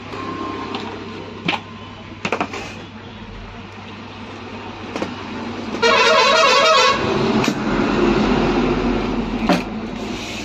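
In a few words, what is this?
vehicle horn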